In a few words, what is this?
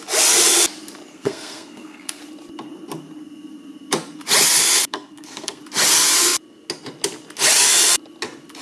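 cordless drill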